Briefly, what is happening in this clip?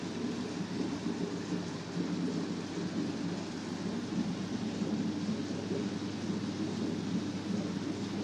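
Steady rushing, splashing water noise from the tanks' filtration and aeration.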